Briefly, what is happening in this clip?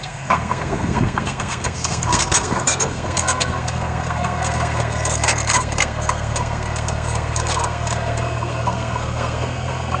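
Diesel engine of a mini bulldozer running and working, with scattered clanks and knocks.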